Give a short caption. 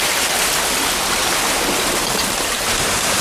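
Ocean surf washing against a rocky lava shoreline, a steady rushing wash.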